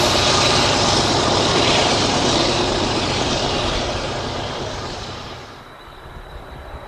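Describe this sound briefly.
BNSF GE diesel-electric freight locomotives running hard up the mountain grade, a loud, steady engine noise with rail rumble.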